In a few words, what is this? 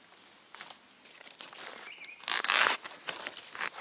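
dry plant material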